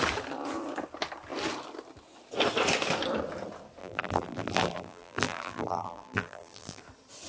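A person crawling through a tight attic opening: several noisy rustling, scraping or breathing bursts about a second long, with a few short muttered sounds.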